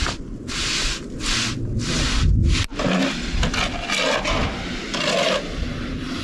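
Repeated scraping strokes, about two a second, then a sharp click and more irregular scrapes, with one louder scrape near the end.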